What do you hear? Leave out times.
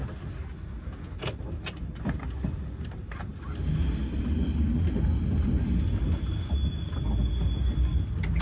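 TGV inOui high-speed train running, heard from inside the carriage.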